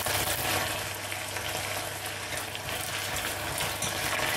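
Gai lan sizzling faintly in a little water and oil in a stainless saucepan as it is turned with chopsticks. A couple of light ticks come about three and a half seconds in.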